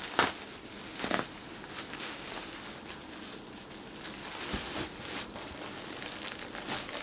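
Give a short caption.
Plastic packaging crinkling and rustling as items are lifted out of a cardboard box, with scattered sharp crackles and knocks.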